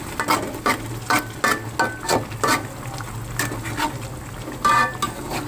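Metal spatula stirring chicken feet in a spiced sauce in a metal wok, clinking and scraping against the pan about a dozen times in quick succession, with a louder ringing clang about four and a half seconds in. The sauce simmers quietly underneath.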